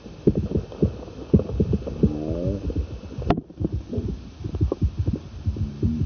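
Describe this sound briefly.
Irregular low thumps and knocks picked up underwater near a hooked Atlantic cod on the line.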